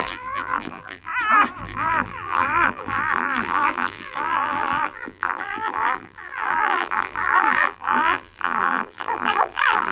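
Six-day-old puppies whimpering and squealing as they jostle to nurse: near-continuous high, wavering whines, several overlapping, with short gaps between.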